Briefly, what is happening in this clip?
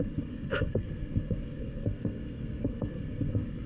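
Blue tit pecking at a frozen chicken carcass.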